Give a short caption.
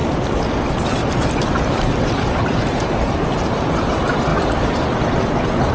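Steady low rumble and rushing of a boat on the open sea.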